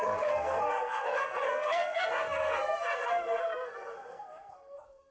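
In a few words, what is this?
dog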